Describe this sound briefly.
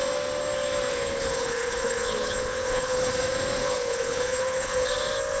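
Graupner Alpha250 racing quadcopter's brushless motors and propellers whining in flight, heard from its onboard camera: several close pitches that waver and cross as the throttle changes.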